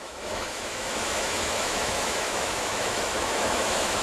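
Rough sea surf: waves breaking in a steady rushing wash that fades in over about the first second.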